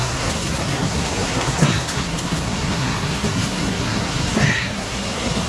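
Steady rushing of a 40 m waterfall heard from right beside the falls, with water running down the wet rock face.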